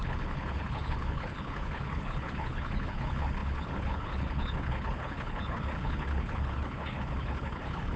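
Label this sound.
diesel engine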